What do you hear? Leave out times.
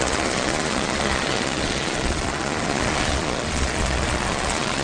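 Marine One, a Sikorsky VH-60N White Hawk helicopter, running on the ground with its turbine engines and main rotor turning: a loud, steady whine and rush.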